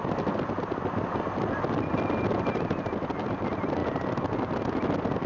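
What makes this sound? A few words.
vehicle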